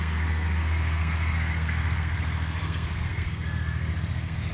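A steady low motor hum, running evenly without change.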